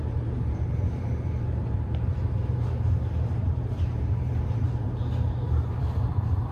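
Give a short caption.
Steady low rumble of indoor room ambience, with no distinct events.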